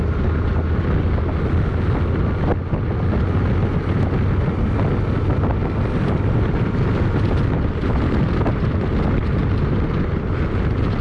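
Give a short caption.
Motorcycle riding at road speed: heavy wind buffeting on the microphone over a steady, low engine drone.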